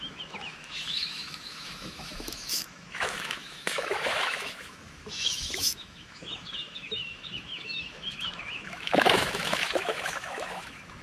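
Outdoor ambience on the water: faint birds chirping, with two brief rushes of noise about three and nine seconds in.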